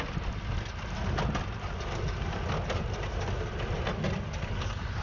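Renault 651-2 tractor engine running with a New Holland 68 small square baler working behind it, the baler's mechanism clattering with frequent knocks over the engine. The sound cuts off suddenly just before the end.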